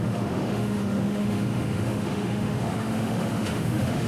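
Boat engine running at a steady pitch, a constant low hum over a wash of noise. There is a brief click about three-quarters of the way through.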